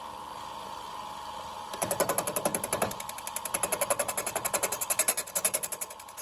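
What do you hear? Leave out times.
Wood lathe running with a steady whine as it spins a bamboo tube.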